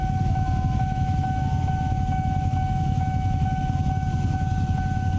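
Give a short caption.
KRL electric commuter train passing over a level crossing with a steady low rumble, while the crossing's warning alarm sounds one unbroken high tone throughout.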